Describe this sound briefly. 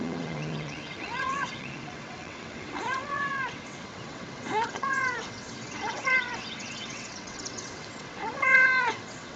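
Shaded silver Persian cat meowing over and over.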